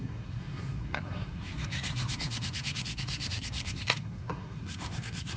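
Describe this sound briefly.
Wooden knife handle being sanded by hand, sandpaper rubbed back and forth along it in quick, even strokes.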